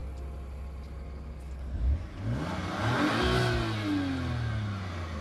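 BMW F80 M3's twin-turbo straight-six idling, then revved once about two seconds in: the pitch climbs to a peak and drops back to idle over about three seconds.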